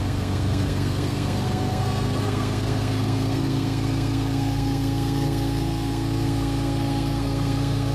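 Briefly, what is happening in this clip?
Tractor-powered wheat thresher running under load as straw is fed in, with the FIAT 640 tractor's diesel engine driving it. The sound is a steady, loud drone with an even hiss over it.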